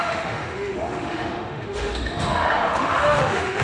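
A basketball bouncing repeatedly as it is dribbled on a hardwood gym floor, among the voices of spectators and players.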